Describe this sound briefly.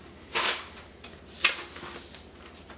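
Pages of a spiral-bound cookbook being flipped by hand: a papery rustle.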